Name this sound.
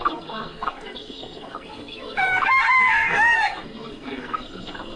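rooster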